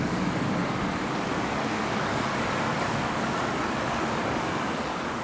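Volcanic steam vents at a hot-spring field hissing steadily, an even rushing noise that eases off slightly near the end.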